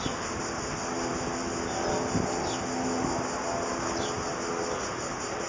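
Steady, high buzzing of cicadas in the summer trees, with short high chirps repeating about every second and a half and a faint low hum of distant traffic underneath.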